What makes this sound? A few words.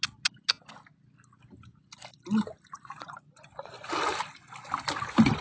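water splashing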